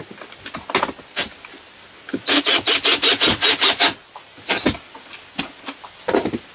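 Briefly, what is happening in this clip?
Plywood pieces rubbing and knocking against each other as they are handled and fitted by hand.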